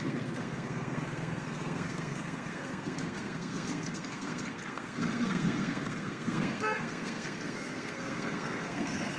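A motor vehicle engine running steadily, with a short horn toot about six and a half seconds in.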